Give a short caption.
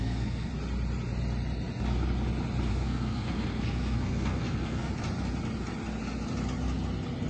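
Diesel engine of heavy earthmoving machinery running steadily with a low drone.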